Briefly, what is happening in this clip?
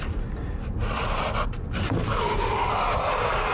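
Cardboard player-piano roll boxes scraping and rubbing as they are handled and slid out of a carton.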